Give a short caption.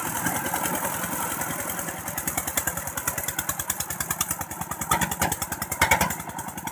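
Two-wheel walking tractor's single-cylinder diesel engine chugging steadily under load as its cage wheels till muddy paddy soil.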